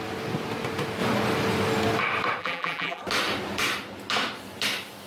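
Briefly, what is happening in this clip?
Hammering on wood.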